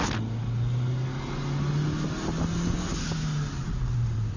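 Turbocharged Honda D16Y7 four-cylinder engine pulling under load, heard from inside the cabin. Its note steps up about halfway through and drops back near the end. A loud rush of air, typical of the turbo's blow-off valve venting, cuts off just after the start.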